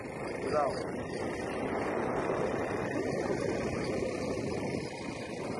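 Steady rush of wind buffeting the phone's microphone, with road noise, from riding on a moving motor scooter.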